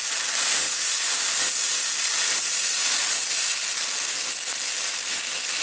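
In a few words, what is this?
welder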